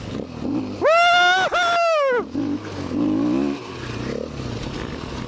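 A person yells two long, high-pitched whoops back to back about a second in, over a dirt bike engine running underneath.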